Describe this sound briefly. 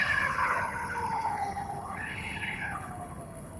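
Cats caterwauling in a territorial standoff.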